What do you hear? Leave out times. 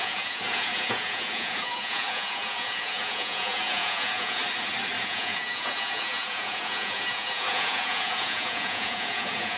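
Sawmill band saw running and cutting sengon logs into beams: a loud, steady hissing whine from the blade, with a few light knocks as the timber is shifted on the table.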